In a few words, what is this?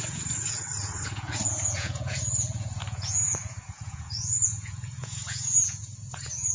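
monkey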